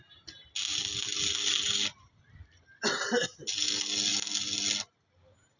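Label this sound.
arc welder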